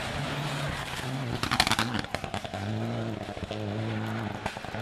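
Rally car engine at high revs passing close, with a burst of sharp crackles and pops about two seconds in, then a steady engine note with brief breaks between gears as it accelerates away.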